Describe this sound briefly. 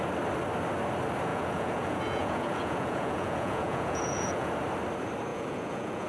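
Steady rushing of airflow and engine noise heard inside a KC-135 tanker in flight, with a faint constant high whine.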